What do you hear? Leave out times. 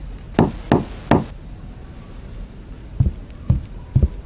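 Three sharp knocks on a wooden door in quick succession.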